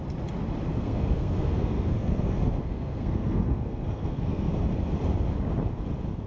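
Wind rushing over a cyclist's camera microphone while riding, a steady low rumble.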